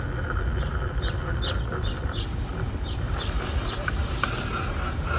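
Axial SCX10.3 RC crawler's electric motor and drivetrain whining faintly as it creeps up a rock ramp, with a run of short high chirps over it and one sharp click near the end.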